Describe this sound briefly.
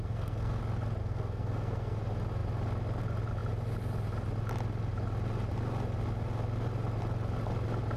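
ATV engine running at a steady trail-riding pace on a dirt track, with a few faint clicks along the way.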